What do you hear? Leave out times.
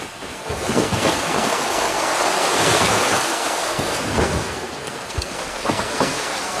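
Sea water rushing and splashing past the hull of a catamaran under sail, with wind on the microphone.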